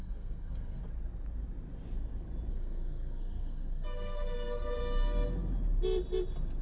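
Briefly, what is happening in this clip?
Vehicle horns honking in slow traffic, heard from inside a car over a steady low rumble.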